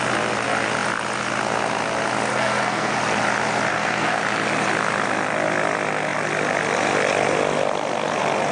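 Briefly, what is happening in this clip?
Propeller airplane piston engine running with a steady drone.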